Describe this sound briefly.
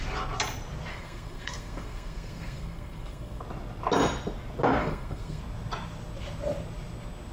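Wood lathe running with a steady low hum while a tool trims the edge of a spun aluminum bowl, giving irregular metallic scrapes and clinks.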